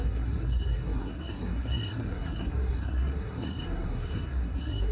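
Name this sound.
reversing alarm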